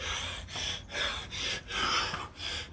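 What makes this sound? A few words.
breathing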